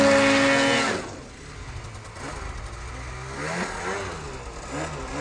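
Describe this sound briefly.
Snowmobile engines.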